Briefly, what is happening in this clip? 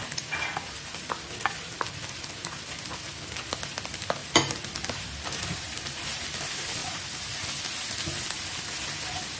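Lamb, onion and julienned carrots sizzling in a steel pan while a wooden spatula stirs and scrapes through them.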